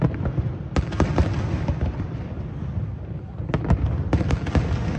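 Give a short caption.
Aerial fireworks display.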